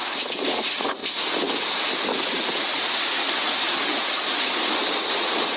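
Storm-force wind and rough surf: a loud, steady rushing, with a brief lull about half a second in.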